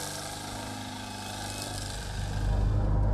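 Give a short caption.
Pinzgauer 712 six-wheel ambulance's air-cooled four-cylinder petrol engine running steadily as it drives.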